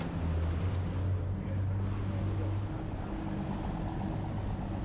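Twin Suzuki outboard motors running in gear with a steady low hum, over the rush of churning wake water and wind.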